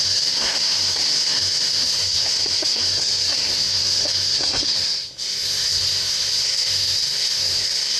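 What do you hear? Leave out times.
Steady high-pitched drone of insects.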